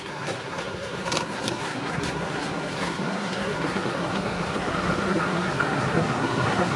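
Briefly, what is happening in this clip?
Diesel engine of a river motor cruiser running at low speed as the boat passes close by, a steady low hum.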